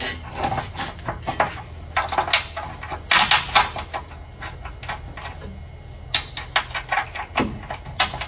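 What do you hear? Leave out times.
Light metal clinks and taps as a steel exhaust hanger is fitted by hand.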